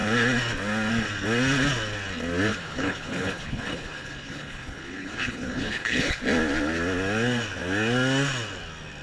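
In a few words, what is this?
motorcycle engine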